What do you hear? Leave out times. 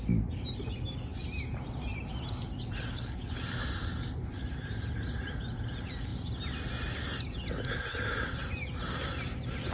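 Outdoor ambience.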